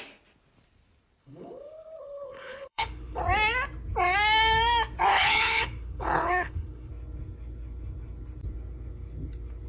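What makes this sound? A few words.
cat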